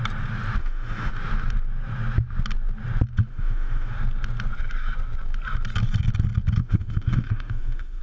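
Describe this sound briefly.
Steady rumble of a BMX bike racing round a track, heard from a camera on the rider, with frequent sharp knocks and rattles as the bike runs over the bumps.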